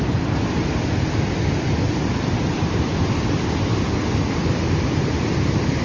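Cold lahar from Mount Semeru rushing by: a steady, loud low rushing noise of a torrent of muddy water carrying sand and stones.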